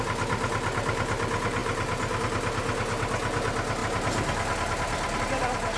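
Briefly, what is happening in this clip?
Tour boat's engine running steadily, with a fine even pulse and a fixed hum.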